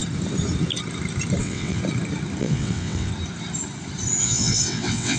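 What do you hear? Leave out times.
Pakistan Railways HBU-20 diesel-electric locomotive hauling a passenger train, approaching at low speed with a low rumble as it slows for a station stop.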